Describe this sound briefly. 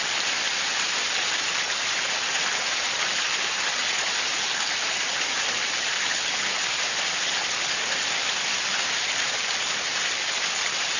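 Rainwater rushing down a small stepped stone ditch, mixed with steady falling rain, making an even hiss.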